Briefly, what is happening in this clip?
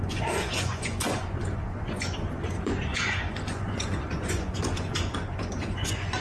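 Noodles being slurped from bowls, with chopsticks and porcelain spoons clicking against ceramic bowls in scattered short knocks.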